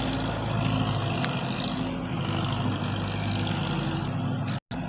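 Diesel tractor engine running steadily at an even pitch, with no change in revs. The sound cuts out completely for a split second near the end.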